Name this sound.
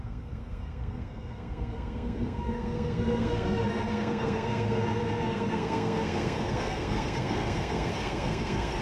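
freight train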